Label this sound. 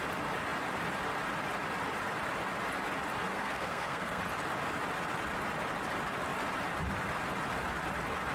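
rain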